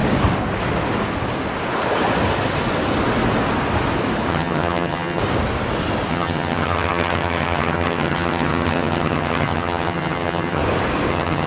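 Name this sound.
ocean waves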